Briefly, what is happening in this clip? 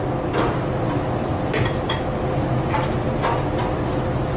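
Steady low drone inside a large car ferry under way, the hum of the ship's machinery, with a few scattered clicks and knocks on top.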